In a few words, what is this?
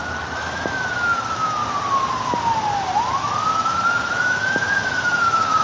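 siren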